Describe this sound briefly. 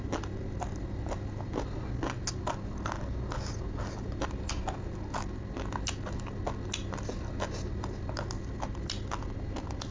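Close-up mouth sounds of chewing and crunching raw cabbage and lettuce leaves: many small crisp bites and clicks.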